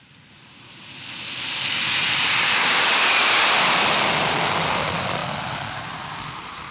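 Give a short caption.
B-1B Lancer's four turbofan jet engines at takeoff power as the bomber lifts off and goes by.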